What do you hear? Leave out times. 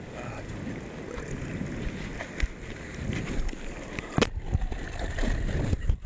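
Surf water sloshing and splashing around a camera held in the waves, with a few sharp knocks.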